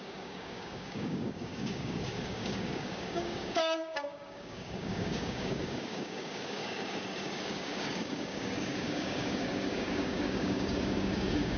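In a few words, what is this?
diesel locomotive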